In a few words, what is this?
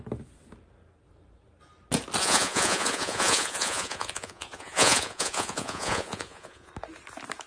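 plastic bag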